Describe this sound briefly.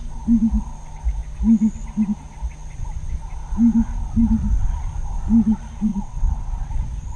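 Southern ground hornbills booming.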